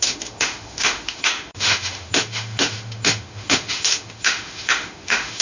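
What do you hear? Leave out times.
Hand hammer striking red-hot steel from a disc brake rotor on a steel anvil, forging a knife blade.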